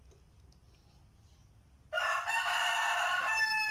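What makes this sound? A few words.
rooster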